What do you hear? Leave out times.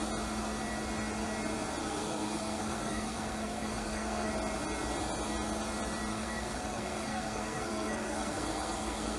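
Lefant M210 robot vacuum running in spiral mode, heard faintly as a steady motor hum with a soft hiss.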